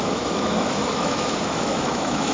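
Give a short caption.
Traffic on a wet street: a delivery van's engine and tyres on the wet road as it drives past close by.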